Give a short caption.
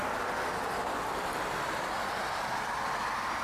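Street traffic noise.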